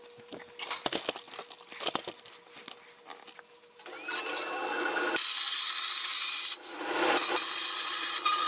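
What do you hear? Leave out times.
Vertical band saw cutting a thin sheet-metal disc.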